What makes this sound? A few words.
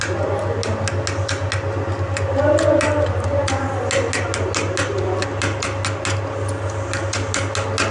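spoon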